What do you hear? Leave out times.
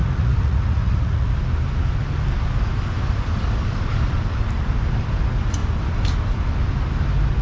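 Road traffic on a busy city street: cars and trucks passing, a steady low rumble.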